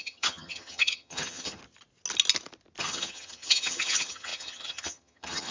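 Hands rummaging through a pile of plastic party-favor toys in cellophane bags: plastic packaging crinkling and hard plastic toys clinking and clattering against each other in a run of short bursts.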